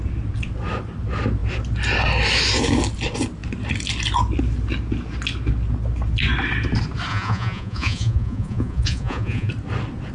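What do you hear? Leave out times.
A person eating instant cup ramen with chopsticks.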